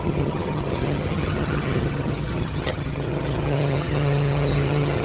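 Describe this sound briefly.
Motor scooter engine running steadily as it is ridden, heard from the rider's seat.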